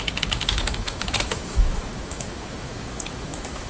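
Computer keyboard being typed on: a quick run of keystrokes at the start, then scattered single presses, over a steady low hum.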